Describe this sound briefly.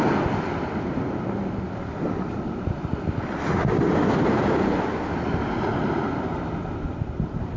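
Small surf washing onto a shell-covered beach, mixed with wind buffeting the microphone.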